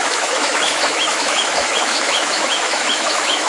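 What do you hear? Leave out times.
Small shallow stream trickling over rocks, a steady rush of water.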